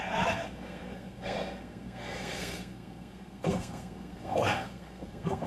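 A man breathing hard while doing fast sit-ups, with a forceful exhalation on roughly every rep, about once a second. One short, sharp sound about two-thirds of the way through is the loudest moment.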